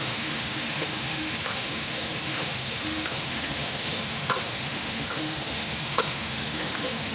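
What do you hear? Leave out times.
Food sizzling steadily as it is stir-fried in an iron wok over a gas burner, a metal ladle stirring and scraping it.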